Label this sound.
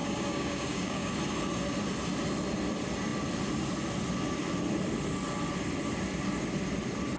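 aircraft engine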